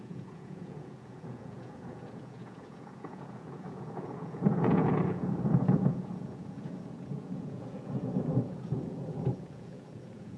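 Thunder breaks suddenly about halfway through and rumbles on for a couple of seconds, with a further rolling rumble near the end, over steady heavy rain.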